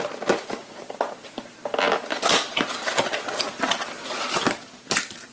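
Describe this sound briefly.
Plastic wrapper of a baseball-card rack pack crinkling and tearing as it is opened.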